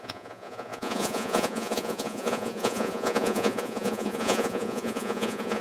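Water draining from a car radiator's drain port, the stream splashing and pattering steadily into a plastic drain pan. It gets suddenly louder about a second in.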